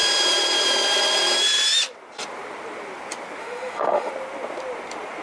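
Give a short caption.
Makita 18 V cordless drill driving a screw into plywood.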